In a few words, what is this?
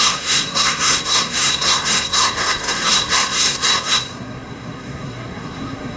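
whisk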